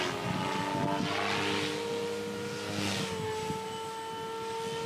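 SAB Goblin 500 electric radio-controlled helicopter in flight: its motor and rotor give a steady whine, with surging whooshes from the blades every second or two as it manoeuvres.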